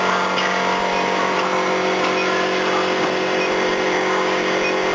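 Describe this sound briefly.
Induction forging machine running: a steady machine hum with several held tones over factory noise.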